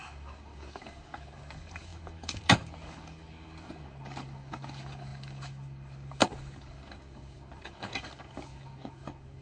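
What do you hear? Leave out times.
Steel pickaxe striking stony earth and rocks.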